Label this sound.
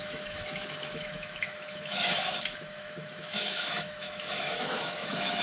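scrubbing brush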